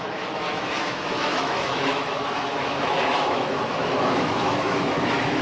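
Loud, steady roar of military jet aircraft engines.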